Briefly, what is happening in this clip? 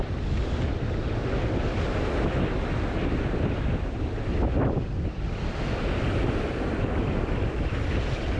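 Strong wind buffeting the microphone with a heavy low rumble, over the wash of sea surf against the shore rocks.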